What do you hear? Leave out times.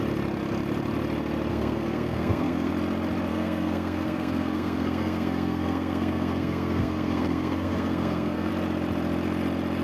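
Small tractor's engine running steadily as the tractor drives through a crop field.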